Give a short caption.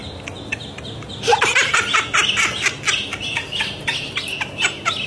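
Ducklings peeping.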